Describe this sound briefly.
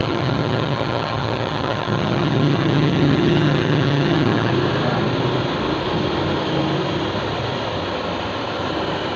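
Handheld hair dryer blowing steadily, used as a blower to heat a vinyl sticker so its adhesive softens. It grows louder.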